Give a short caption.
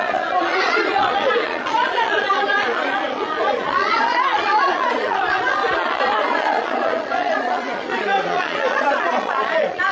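Crowd of many people talking over one another in a packed room, a continuous babble of overlapping voices.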